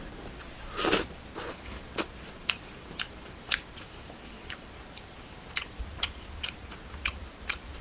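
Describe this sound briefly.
Close-miked eating sounds.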